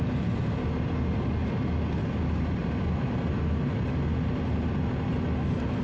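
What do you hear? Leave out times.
Steady cabin noise of a jet airliner descending on approach, heard from a window seat over the wing. It is a loud, even rush of engine and airflow noise with a deep hum underneath and a few faint steady tones.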